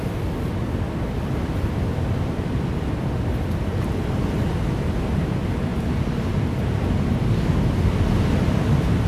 Hiding in the rock cave, sound of the waves
Zoom H2n MS +XY
Lanyu Township, Taitung County, Taiwan, 29 October 2014